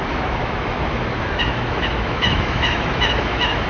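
Steady low rumble of outdoor city noise, with a faint, regular light ticking through the second half.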